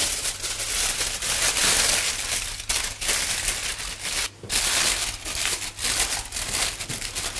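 Aluminium foil lined with baking paper being folded and crimped shut by hand into a packet, crinkling steadily with many small crackles and a brief pause about halfway.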